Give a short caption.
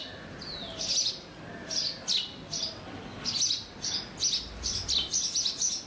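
House sparrows chirping, a steady stream of short high cheeps repeated over and over.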